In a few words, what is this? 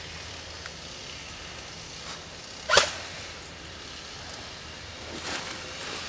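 airsoft gun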